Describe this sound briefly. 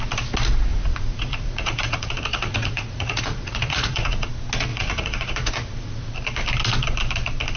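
Typing on a computer keyboard: quick, irregular key clicks in runs.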